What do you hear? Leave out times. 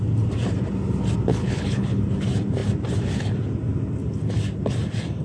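Hands mixing and kneading a wet groundbait of rice bran and mashed chicken liver, with irregular squelching, rustling and clicking. A steady low hum runs underneath.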